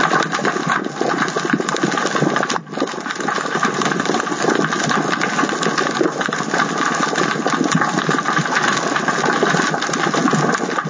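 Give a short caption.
Underwater crackling near the sea floor: a dense, steady stream of fine clicks and ticks, which the diver attributes to small rocks rolling across the bottom with the current and tide.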